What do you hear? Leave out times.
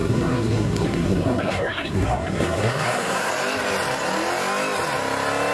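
A Dodge V8 muscle car revving hard in a burnout, tyres spinning and smoking.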